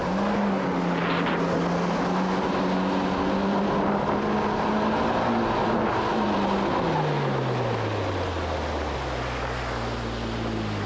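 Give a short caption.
Kawasaki SX-R 1500 stand-up jet ski's four-stroke four-cylinder engine running under way, with water rushing along the hull.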